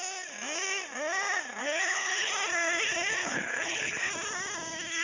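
HPI Savage XL K5.9 RC monster truck's big-block nitro engine revving, its pitch swooping up and down about twice a second with the throttle, then holding a higher, wavering whine as the truck drives on.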